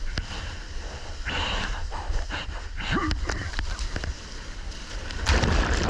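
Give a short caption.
Wind buffeting and rushing, splashing water on a surfboard-mounted action camera while the board rides through whitewater.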